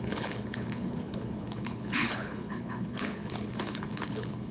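Plastic snack wrappers crinkling as they are handled, a scattered string of small crackles, with one short louder rustle about two seconds in.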